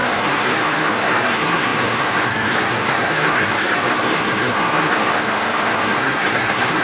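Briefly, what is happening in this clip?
Cabin noise of a Tecnam Sierra light aircraft in flight: its Rotax 912 flat-four engine and propeller drone steadily, under a constant rushing of air.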